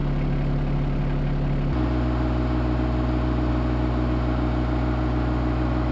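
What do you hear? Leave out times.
Compact tractor's engine idling steadily.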